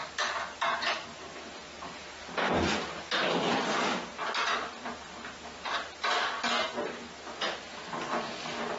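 Irregular light clicks, taps and scrapes of a star knob being threaded onto a steel threaded rod and handled against the wooden table, with one longer scrape about two and a half seconds in.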